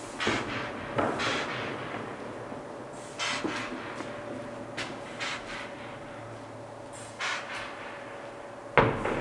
Inside a high tube architecture - the sound of a sound installation by Cgristoph de Boeck entitled "Surfaces" - part of the sound art festival Hear/ Here in Leuven (B).
international sound scapes & art sounds collecion
Vlaams-Brabant, Vlaanderen, België / Belgique / Belgien, 23 April 2022